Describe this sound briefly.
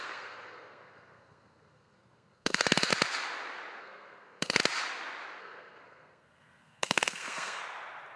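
Semi-automatic rifle bump-fired from a truck-mounted Recoil Rail pintle in short bursts of rapid shots.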